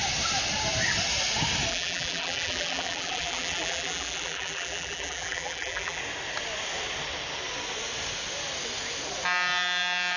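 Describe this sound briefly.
A steam locomotive hissing loudly and steadily with escaping steam.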